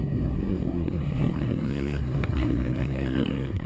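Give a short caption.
50cc motocross bike's engine revving up and down continually as it is ridden hard over a dirt track, heard close up from the rider's helmet. Wind noise and the clatter of the bike over the ruts run under it.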